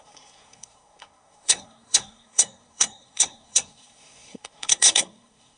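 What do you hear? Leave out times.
Ratchet wrench clicking while undoing the front hub bolts.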